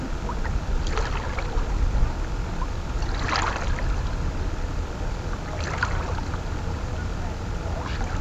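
Lake water lapping gently, with soft swishes about every two to three seconds over a low, steady rumble.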